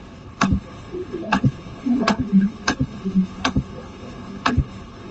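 Computer mouse clicking, about seven sharp single clicks at slightly uneven spacing of roughly three-quarters of a second, as the playback is skipped forward.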